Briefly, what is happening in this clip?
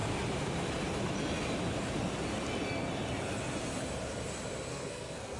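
Empty autorack freight cars rolling past on steel rails, a steady heavy rumble of wheels with faint wheel squeal.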